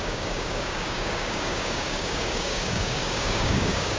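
Steady rushing wind, a little louder for a moment about three and a half seconds in.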